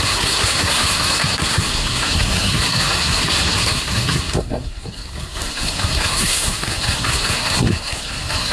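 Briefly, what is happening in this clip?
Kubota RD85 single-cylinder horizontal diesel engine of a two-wheel hand tractor running, its level rising and falling as the load changes. A few sharp knocks stand out over it.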